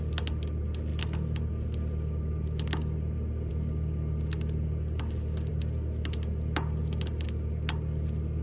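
A diesel engine runs steadily, with scattered sharp clicks and creaks from the new 5/8-inch swaged steel winch cable as it draws tight around the John Deere 3325 winch drum, pulled by a skid steer backing up.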